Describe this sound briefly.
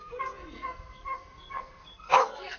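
A dog whining in short high-pitched clusters.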